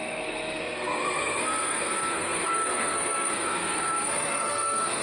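Ultenic U10 Pro cordless stick vacuum cleaner running on a rug: a steady motor whine with rushing air. About half a second in, the whine rises in pitch and gets a little louder, then holds steady.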